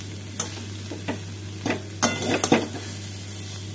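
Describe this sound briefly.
A metal spatula scraping and knocking against a metal kadai as greens with chickpeas and coconut are stir-fried, over a steady sizzle.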